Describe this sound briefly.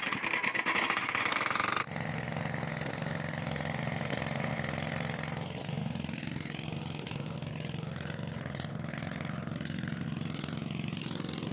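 Miniature model diesel engine running, belt-driving a small toy water pump, with water pouring and splashing into a trough.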